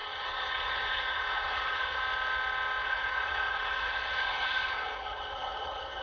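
Diesel locomotive air horn sounding one long blast, a steady chord of several tones that swells up within the first second and fades away in the last second or so.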